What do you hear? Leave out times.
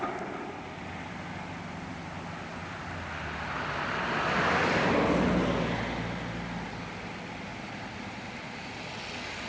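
Train running along the line: a steady rushing rumble that slowly fades as the train draws away.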